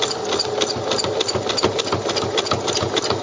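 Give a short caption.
Domestic electric sewing machine running steadily on a very fine zigzag stitch: a rapid, even clicking of the needle over the motor's hum.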